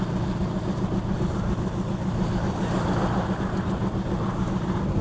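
An engine running steadily, a low even drone.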